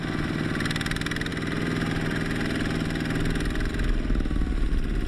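Two-wheel walking tractor's single-cylinder diesel engine running steadily with a fast, even pulsing beat, growing somewhat louder toward the end.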